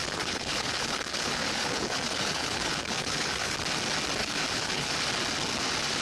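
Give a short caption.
Motorcycle riding at road speed: steady wind rush over the microphone, with the engine running faintly underneath.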